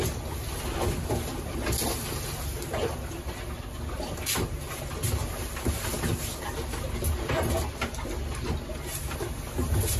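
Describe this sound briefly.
Steady low rumble of wind and sea around a small open boat, broken by a few sharp knocks as a herring net and its marker buoy are handled over the stern.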